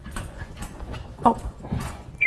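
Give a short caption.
A telephone ringing.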